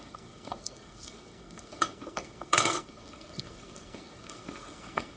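Close-miked eating: a person biting and chewing fried chicken, with wet mouth clicks scattered throughout and a short, louder noise about two and a half seconds in.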